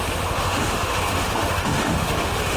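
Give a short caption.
Vale of Rheidol narrow-gauge steam train on the move, with a steady running noise and scattered clicks of the wheels on the rails.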